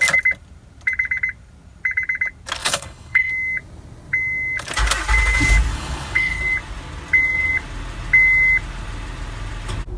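A 2015 Honda Pilot's dashboard warning chime beeps about once a second, with a couple of sharp clicks from the ignition key. About five seconds in, the starter cranks and the 3.5-litre V6 catches, then settles into a steady idle under the continuing chime. The sound stops suddenly near the end.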